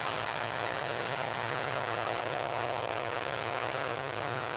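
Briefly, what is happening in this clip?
Airbus A320neo with CFM LEAP-1A jet engines rolling out just after touchdown.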